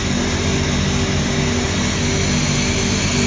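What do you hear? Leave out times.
Temperature forcing system running: a steady machine drone with several low hum tones under an even air hiss.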